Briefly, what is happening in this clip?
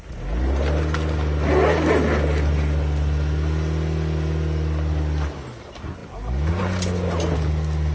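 Subaru Forester's flat-four boxer engine revving hard and held at high revs as the car claws up a steep, loose dirt slope, its spinning tyres digging and scattering dirt and gravel in two rushes.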